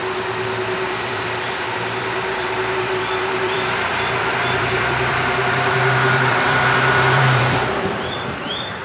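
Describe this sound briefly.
KiHa 110 series diesel railcar pulling away from a standstill, its diesel engine throttling up and growing louder as the train picks up speed.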